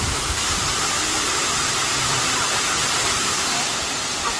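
Waterfall rushing: a steady, even rush of falling water.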